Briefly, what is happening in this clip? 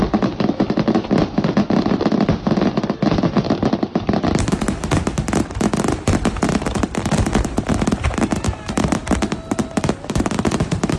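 Aerial fireworks bursting.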